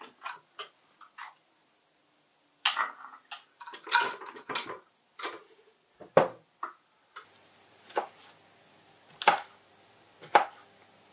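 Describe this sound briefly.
Metal pots and pans clattering and knocking together as a pan is pulled from a stacked wire pan rack and handled on the hob.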